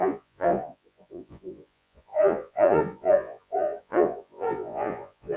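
A small dog giving a string of short, faint barks and whines as a leash is clipped to its collar.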